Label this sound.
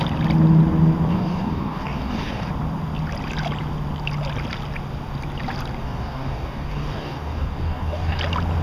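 water splashing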